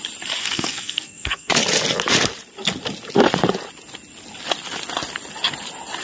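Dry leaf litter and twigs rustling and crackling, with two clusters of crunches about one and a half and three seconds in.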